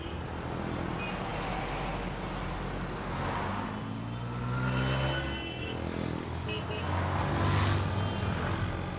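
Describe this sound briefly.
Busy city street traffic: engines of buses, cars and motorbikes running.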